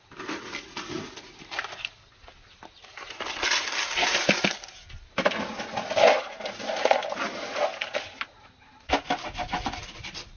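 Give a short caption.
Dried cassava slices being scooped and stirred by hand in a basket and plastic bowl: irregular dry rustling and clattering of the brittle chips.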